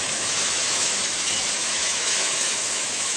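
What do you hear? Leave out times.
Damaging straight-line thunderstorm winds with driving heavy rain.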